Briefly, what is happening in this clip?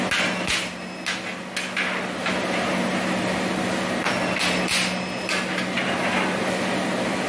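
Thyristor resistance spot welder (MultiPro SWP 50 T-DS) humming steadily through a long weld cycle with its timer set to 99 while its gun clamps a steel sheet, with sharp pops now and then.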